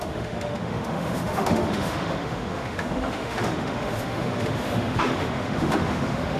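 Car assembly hall ambience: a steady machine hum and hiss with a few sharp knocks and clicks of handling equipment as a cockpit module is fitted into a car body.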